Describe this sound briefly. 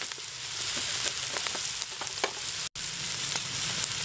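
Shelled mussels with chili and lemongrass sizzling in a hot wok, stirred and scraped with a wooden spatula, with small ticks and pops over a steady frying hiss.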